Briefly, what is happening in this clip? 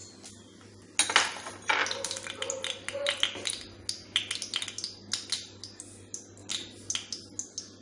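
Oil heating in a nonstick kadhai over a gas burner, crackling with scattered sharp ticks.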